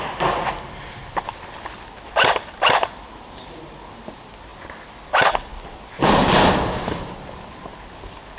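Airsoft guns firing single sharp cracks: two about half a second apart a little before halfway, and another just past halfway. Soon after comes a longer scuffing noise, with light footsteps and knocks between the shots.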